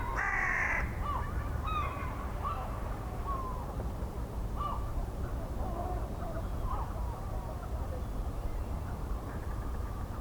gager: hafen - the city, the country & me: harbour
recorded on landing stage in the port; seagulls and other busy birds
the city, the country & me: march 6, 2013
6 March 2013, ~17:00